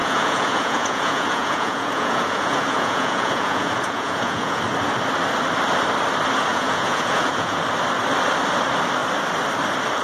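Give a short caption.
Heavy rain pouring down in a hard, punching downpour: a steady, dense hiss.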